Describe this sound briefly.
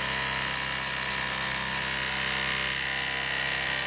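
Small electric motors on a home-built pump-and-fan rig running steadily: a constant electrical hum with a motor whir over it, the fan turning while the meter reads 0 volts.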